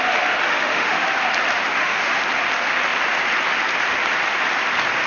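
Large audience applauding steadily, an even wash of many hands clapping that holds at one level throughout.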